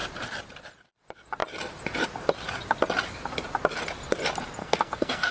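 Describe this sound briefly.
Stone pestle (ulekan) grinding and knocking against a clay mortar as chilies are crushed into sambal, a quick, uneven run of clicks and scrapes.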